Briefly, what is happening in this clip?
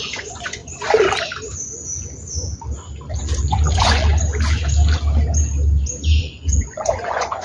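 Water sloshing and splashing in irregular bursts as a person wades waist-deep through floodwater and pulls a fishing net through it.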